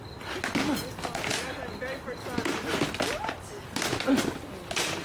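Armoured sparring: from about half a second in, a quick, uneven series of sharp knocks as rattan swords strike shields and armour, with voices mixed in.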